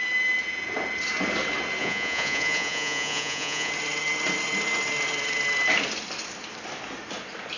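Water-filter control valve's drive motor running with a steady high whine as it drives the 5900-BT valve into its air-release regeneration cycle, stopping suddenly about five and a half seconds in. A fainter steady hiss follows.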